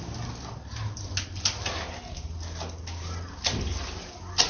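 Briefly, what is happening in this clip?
Trowel spreading and scraping wet mud plaster across a wall: irregular scrapes and taps.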